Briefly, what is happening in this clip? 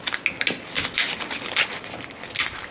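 Dry garlic skins crackling and tearing as a head of garlic is broken apart and the cloves are peeled by hand.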